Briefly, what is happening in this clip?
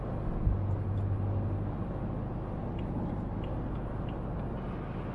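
Inside the cabin of a BMW E90 328i cruising: a steady low hum from its straight-six engine on the stock exhaust, mixed with tyre and road noise.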